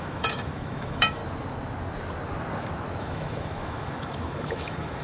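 Metal tongs clinking twice against a cast-iron Dutch oven, under a second apart, each with a short metallic ring, followed by a few fainter ticks, over a steady low rumble.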